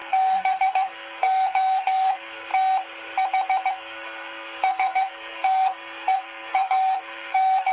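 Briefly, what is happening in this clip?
Morse code (CW) practice sent at about 12 words per minute over a 2-meter FM amateur repeater and heard through a handheld transceiver's speaker: a single steady beep keyed into dots and dashes, over a faint constant hum and hiss.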